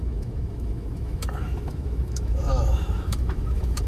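Steady low rumble of a Tata Safari Storme on the move along a highway, its diesel engine and tyre noise heard from inside the cabin.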